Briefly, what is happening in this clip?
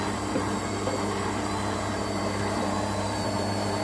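Electric stand mixer running with its dough hook, working flour and liquid into bread dough.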